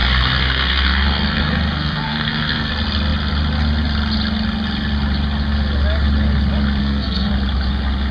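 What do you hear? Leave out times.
A vehicle engine idling steadily, with faint voices in the background.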